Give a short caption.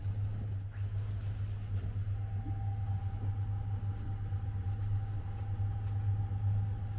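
Steady low rumble of the Sunrise Express, a 285-series electric sleeper train, running, heard inside a sleeping compartment.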